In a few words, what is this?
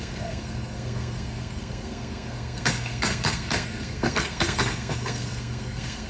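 bamboo stakes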